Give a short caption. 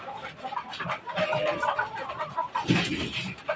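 Several caged chickens clucking, their short calls overlapping.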